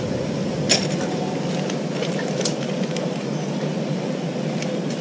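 Small clicks and clinks of metal fishing tackle being handled while a knot is tied, the loudest about a second in, over a steady background hiss.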